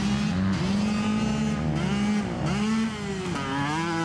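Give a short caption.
Motocross bike engines revving up and down as riders power through a dirt corner close by, several engines at different pitches overlapping.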